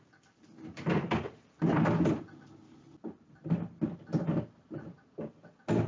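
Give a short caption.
Plastic clunks and knocks as the spin basket of a Zeny portable washer's spinner is lifted out and pushed back down into the tub.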